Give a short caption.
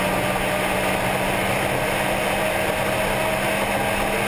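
Stock Mazda Miata's four-cylinder engine running steadily under load at speed on track.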